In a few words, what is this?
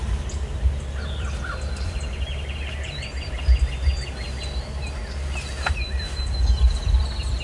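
wild turkey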